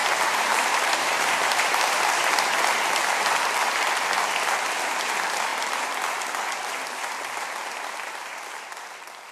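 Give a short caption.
Concert-hall audience applauding.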